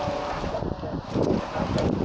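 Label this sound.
wind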